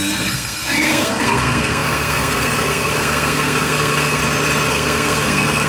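CNC lathe machining a small brass part, its drives and spindle running with a steady mechanical whine. About a second and a half in the sound changes and grows a little louder as the gang-tool slide moves in to the part.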